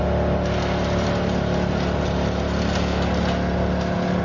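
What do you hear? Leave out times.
Heavy engine running steadily at a constant speed.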